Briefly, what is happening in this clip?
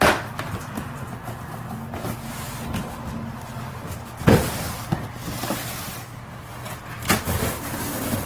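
Large cardboard toy box being handled and opened: scattered knocks and handling noises on the cardboard.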